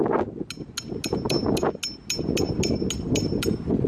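A hammer driving a metal tent stake into hard ground: about a dozen ringing metallic strikes, roughly four a second, that stop shortly before the end. Wind rumbles on the microphone underneath.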